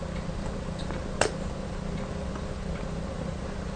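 Plier-style dog nail clippers cutting through a rough collie's toenail: one sharp click about one and a half seconds in, with a few faint ticks around it.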